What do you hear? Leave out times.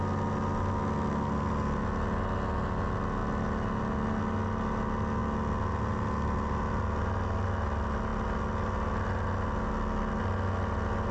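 Paramotor trike's engine and propeller running loud and steady at a constant throttle in flight, an unchanging drone.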